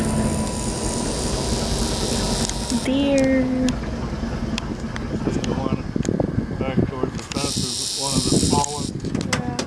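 Indistinct voices talking over the steady running of an open-air tour bus.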